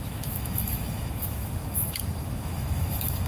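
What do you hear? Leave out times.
A few sharp clicks and light rustling as a camera and tripod are handled, over a steady low background rumble.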